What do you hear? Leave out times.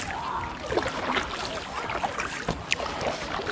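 Paddle working the water beside an Intex Explorer K2 inflatable kayak: irregular small splashes and drips over a steady water wash.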